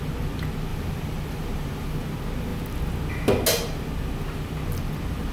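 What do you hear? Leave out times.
A man drinking from an aluminium energy-drink can against a steady low room hum.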